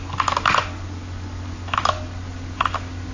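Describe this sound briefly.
Typing on a computer keyboard.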